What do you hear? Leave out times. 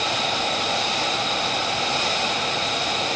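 F-35B's Pratt & Whitney F135 turbofan idling on the ground: a steady jet rush with several high whining tones.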